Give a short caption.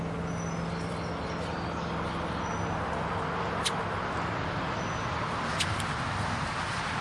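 Road traffic noise.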